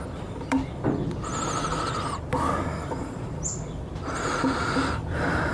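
Hand work on a small fuel hose: rubbing and scraping with a few sharp clicks as a spring clip is worked onto the rubber fuel line. Short high squeaky chirps come and go between the rubbing.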